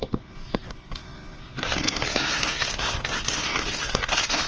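Close-up handling noise at the microphone: a few sharp clicks and knocks, then about two seconds in a loud, dense crackling rustle.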